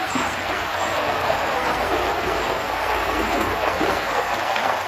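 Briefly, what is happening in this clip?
River water rushing steadily over rocks in shallow riffles.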